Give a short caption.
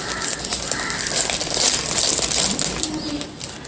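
Plastic courier pouch crinkling and rustling as it is torn open and a cloth dress is pulled out and shaken.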